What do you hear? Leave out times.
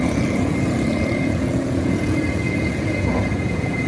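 Steady drone of engines and street traffic.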